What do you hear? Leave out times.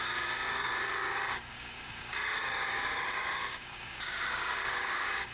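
A 3/4-inch spindle gouge cutting a spinning wooden spindle on a mini lathe, worked back and forth between parting cuts.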